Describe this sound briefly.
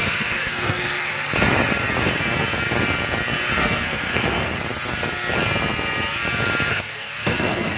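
Handheld angle grinder with a cut-off disc cutting through a steel angle bar: a continuous, loud, high grinding.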